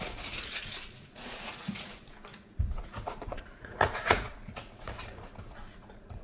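Plastic wrapper crinkling as it is torn off a Bowman's Best trading-card mini box, followed by a few sharp knocks and rustles as the cardboard box flap is opened.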